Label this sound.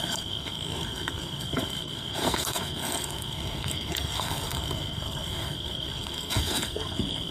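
insects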